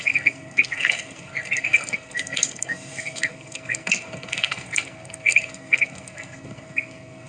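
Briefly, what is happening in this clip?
Ducklings peeping over and over in short high chirps while paddling in a shallow tray of water, with small splashes and drips.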